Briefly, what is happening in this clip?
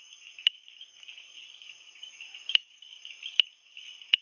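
Bombay bush frog calling.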